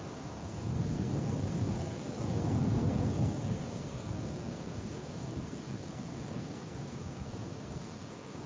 Wolbrom, Polska - insects
Zoom H4N, recording of insects in the grass.